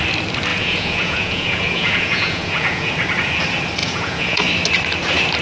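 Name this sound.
cooking pot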